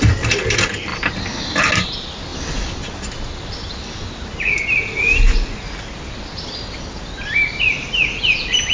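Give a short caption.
Scattered clicks and taps of small parts and hand tools worked on a steel battery-charger case.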